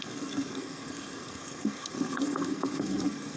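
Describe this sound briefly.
Underwater sound from a camera below the surface.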